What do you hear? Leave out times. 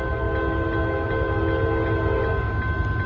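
Nathan K5LA chime horn on an approaching Norfolk Southern diesel locomotive sounding the grade-crossing signal.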